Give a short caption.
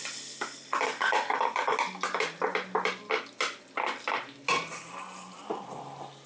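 Wooden spatula scraping and knocking against a stainless steel saucepan as chopped onion is scraped from a glass bowl into melted butter and stirred, with a light sizzle.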